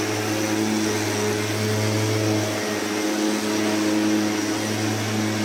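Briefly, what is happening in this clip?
Backpack motorized mist blower running steadily while spraying disinfectant mist: a constant engine drone with air rushing out of the spray tube.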